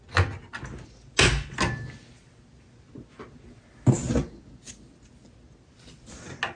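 DDR4 memory stick being pressed into a motherboard DIMM slot: one sharp click about one and a half seconds in as it seats and the slot's retention latch snaps shut, with a few quieter clicks and knocks around it. A brief rustle of handling about four seconds in.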